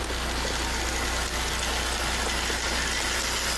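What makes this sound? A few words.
model train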